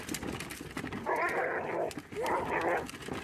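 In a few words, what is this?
dog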